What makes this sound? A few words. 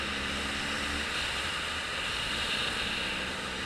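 vehicle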